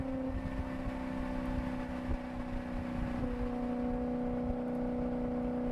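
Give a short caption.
Maserati Quattroporte GTS V8 engine and exhaust running hard at speed. The engine note steps in pitch at gear changes.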